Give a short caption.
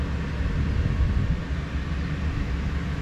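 Electric inflator blower of a bouncy castle running steadily, a constant low rumbling fan noise keeping the castle inflated.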